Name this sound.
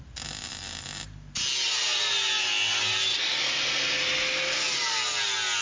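angle grinder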